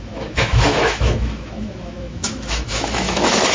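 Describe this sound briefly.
Cardboard box and styrofoam packaging being handled: irregular rustling, scraping and rubbing as the box is opened and the foam tray handled.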